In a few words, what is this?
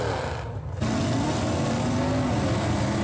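truck engine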